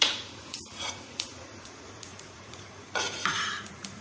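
Nonstick pan of dry-roasted peanuts taken off a gas stove and set down: scattered sharp clicks and knocks, then a short scraping rattle about three seconds in.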